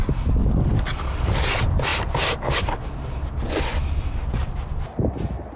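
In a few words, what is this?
hand brush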